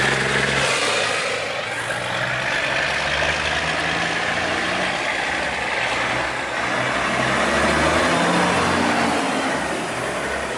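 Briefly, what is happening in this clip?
Diesel engines of big-rig semi tractors driving past one after another.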